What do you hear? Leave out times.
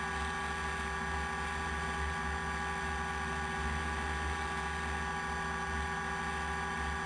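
Drone's electric motors and propellers whining steadily in flight, heard up close from the onboard camera: a hum made of several steady tones that hold without change.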